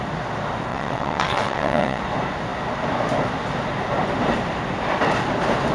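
Running noise of a JR Chuo Line rapid electric train at speed, heard inside the carriage: a steady rumble of wheels on rail, with a few short clicks from wheels passing over rail joints.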